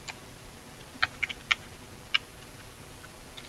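A few faint computer keyboard keystrokes, about six scattered clicks, over near silence.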